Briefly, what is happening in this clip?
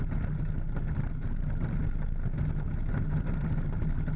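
Steady loud rumble and wind noise from a low-mounted action camera travelling fast along a gravel road.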